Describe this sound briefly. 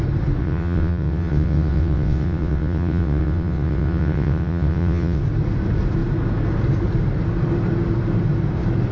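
VW Vento driving at road speed on studded winter tyres over a rough washboard road: a steady engine drone under constant tyre and road rumble, with faint ticks now and then.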